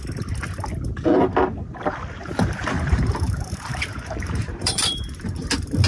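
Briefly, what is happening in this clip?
Water and wind noise around a small fishing boat, a steady low wash broken by a few short knocks.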